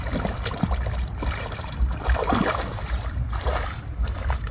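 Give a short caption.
Footsteps in sandals splashing and sloshing irregularly through shallow muddy water, over a steady high-pitched insect drone.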